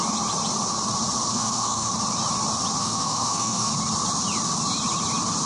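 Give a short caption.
Outdoor ambience of a steady high insect drone with scattered short chirps from American goldfinches feeding at the tube feeders.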